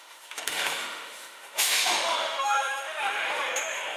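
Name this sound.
futsal game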